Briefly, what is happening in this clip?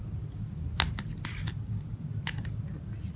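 A paper sticker being peeled from its backing and pressed down by hand onto a paper album page: soft paper rustles with a few sharp ticks.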